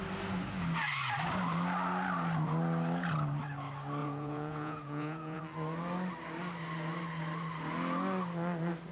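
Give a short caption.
Rally cars driven hard around a tight track, one after another: engines revving high, the note climbing and dropping with gear changes and lifts through the corners, with tyres squealing.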